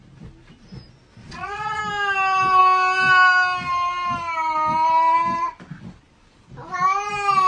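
A grey-and-white cat yowls: one long drawn-out call lasting about four seconds, starting slightly higher and sinking a little in pitch. A second yowl begins near the end.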